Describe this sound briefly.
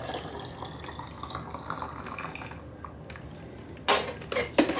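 A few knocks from the kettle being handled.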